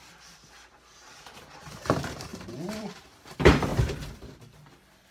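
Cardboard boxes being handled: a large boxed toy vehicle is slid out of its outer cardboard shipping box, with a short squeal that rises and falls about two seconds in. A loud thump follows at about three and a half seconds as the box is set down.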